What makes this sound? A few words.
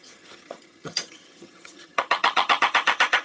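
hammer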